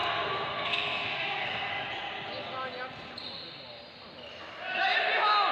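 A handball bouncing on a sports-hall floor during play, with players' and spectators' shouting voices echoing in the large hall; the shouting grows louder near the end.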